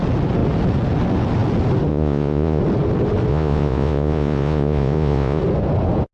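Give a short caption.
Honda CBR1000RR's inline-four engine pulling at highway speed, its note faint under heavy wind buffeting on the microphone and climbing slowly in pitch as the bike accelerates.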